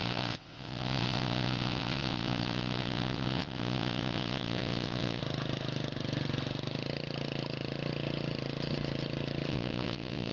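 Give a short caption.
Engine of a Leshy two-wheel-drive mud motorcycle running and pulling steadily as it rides through mud and puddles, with a few sudden short breaks where the sound drops out and comes back.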